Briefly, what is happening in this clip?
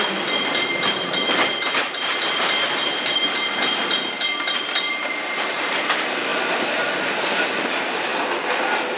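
San Francisco cable car running along its track, a steady rumble with a clatter of rattles and clicks.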